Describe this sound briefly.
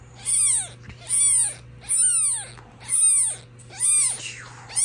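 Newborn black British Shorthair kitten mewing over and over.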